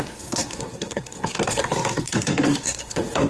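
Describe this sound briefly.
Clicks, rattles and rustling in irregular bursts, with quieter stretches between: the battery clamps and cables of a portable jump starter being hooked up to a car battery.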